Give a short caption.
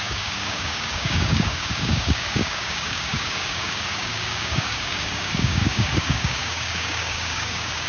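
Water sheeting down a stacked-stone fountain wall.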